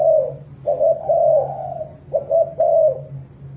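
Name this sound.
dove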